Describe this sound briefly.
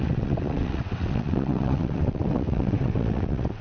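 Wind buffeting the microphone over small waves lapping on the shore.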